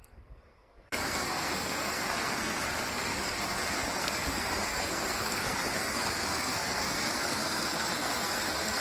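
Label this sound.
stream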